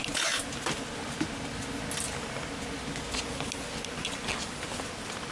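A three-legged cat's paws and claws tapping and clicking lightly and irregularly on a hard floor as it walks, with a brief louder scuff about half a second in.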